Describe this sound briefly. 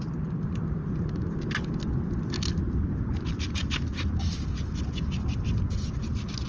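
Steady low rumble of a fast-flowing river's ambience.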